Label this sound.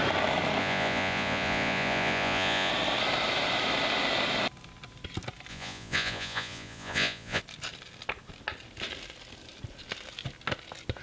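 food processor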